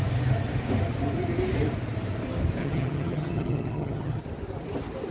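A low, steady rumble with faint voices behind it: the general background noise of a busy shop.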